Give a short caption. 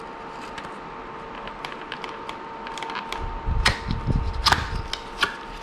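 Hands unwrapping and opening a gift-wrapped cardboard box: scattered light taps and rustles of paper and cardboard.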